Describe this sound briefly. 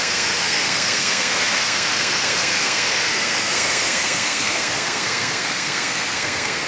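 Waterfall pouring down a rock face: a steady rush of falling water that swells and fades a little in level.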